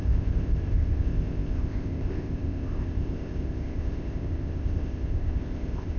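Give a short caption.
Bus engine and drivetrain running while the bus is under way, heard from inside the passenger saloon: a steady low drone over road noise.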